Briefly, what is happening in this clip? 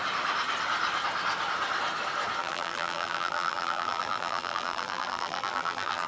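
Standard Gauge tinplate toy trains running on the layout track: a steady, even rolling and motor noise from a locomotive and its metal passenger cars passing close by.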